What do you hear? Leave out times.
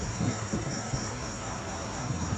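Crickets trilling steadily in a continuous high chorus, over a low, uneven rumble.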